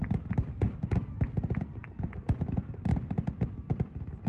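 Fireworks display: aerial shells bursting in a dense, irregular barrage of bangs and crackles, several a second.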